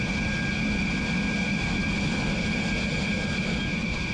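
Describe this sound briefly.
Jet turbine engines running on a carrier flight deck: a steady high whine of several tones over a constant low rumble.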